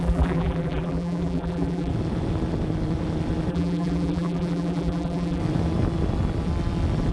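Drone's electric motor and propeller running steadily in flight, heard from the onboard camera as a continuous hum with a faint whine above it, over wind rushing past the microphone.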